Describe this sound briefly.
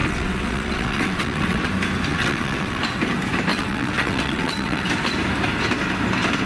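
V/Line locomotive-hauled passenger carriages rolling slowly past, steel wheels clicking over rail joints and points.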